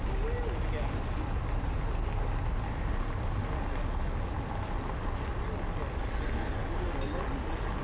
Berlin: Vermessungspunkt Maybachufer / Bürknerstraße - Klangvermessung Kreuzkölln ::: 18.07.2012 ::: 22:57